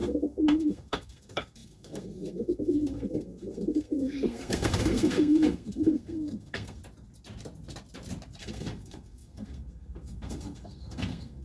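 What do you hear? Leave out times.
Domestic pigeons cooing: low coos repeated in rolling runs, with short flurries of wing flapping now and then.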